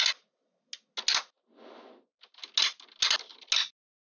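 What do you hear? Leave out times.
Small neodymium magnet balls clicking sharply as they snap together and are pressed into place, in irregular runs of clicks.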